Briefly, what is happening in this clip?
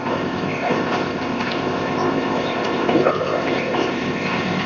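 Diesel passenger railcar running along the line.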